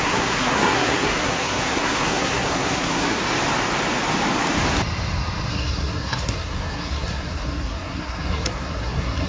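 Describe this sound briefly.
Jet airliners on final approach, heard from the ground. First a steady broad jet roar with a faint high engine whine from an MD-80-series jet with rear-mounted engines.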